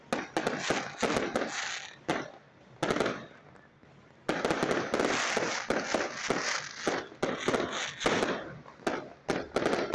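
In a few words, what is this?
fireworks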